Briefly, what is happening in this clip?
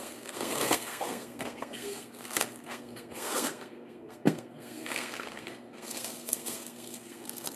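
Thin plastic wrapping bag crinkling and rustling as a laptop sealed in it is lifted out of its box and handled, with a few light knocks.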